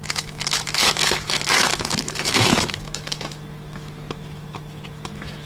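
A 2021 Donruss baseball card pack's wrapper being torn open and crinkled for about three seconds, followed by a few faint clicks as it settles.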